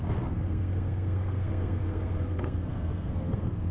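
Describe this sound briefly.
Steady engine drone and road noise from a vehicle driving along a town road.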